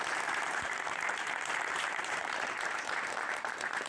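A large audience applauding, a dense steady clapping that eases slightly near the end.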